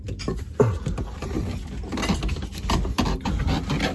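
Footsteps and rustling from a phone held in the hand while walking: a steady run of irregular scuffs and knocks.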